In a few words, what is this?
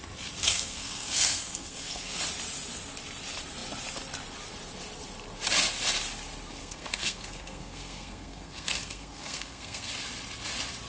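leaves rustling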